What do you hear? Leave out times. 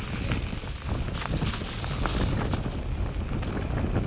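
Mountain bike riding fast down a dirt forest trail: wind buffeting the handlebar-mounted camera's microphone over a steady rumble and rattle of tyres over dirt and stones.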